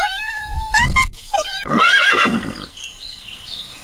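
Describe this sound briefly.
Kittens mewing over and over, many short high-pitched calls that bend in pitch, with low thuds in between.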